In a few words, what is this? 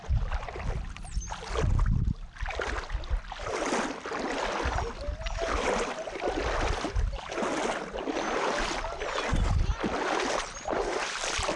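water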